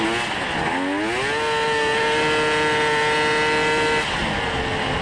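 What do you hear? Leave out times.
Ski-Doo Mach Z snowmobile's two-stroke engine, ported by hand by its owner, revving up and falling back again and again while riding.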